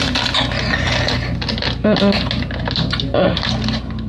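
A plastic Skittles packet being handled: rapid small crinkles and clicks from the wrapper and the candies inside.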